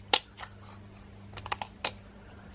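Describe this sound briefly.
Scissors snipping into thin card to cut a slot, a series of sharp snips in small clusters, over a faint steady low hum.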